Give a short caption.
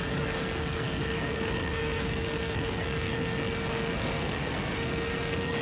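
Suzuki GSX-R600's inline-four engine held at steady revs while riding at speed, under heavy wind noise on the microphone.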